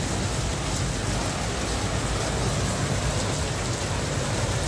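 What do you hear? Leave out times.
Heavy downpour on a flooded street: a steady, dense hiss of rain with a constant low rumble beneath it.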